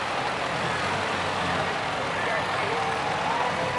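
Old farm tractor engines running steadily as the tractors drive slowly past, with voices of people nearby talking over them.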